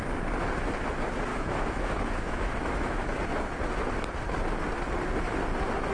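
Motorcycle riding along, its engine running steadily under loud wind rush over the microphone; near the end a pitched tone climbs slowly.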